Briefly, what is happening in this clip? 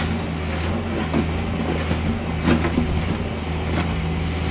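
Cat 305.5E2 mini excavator's diesel engine running steadily under the work, with scraping and clattering of broken asphalt slabs as the bucket dumps them into a dump truck and digs out more.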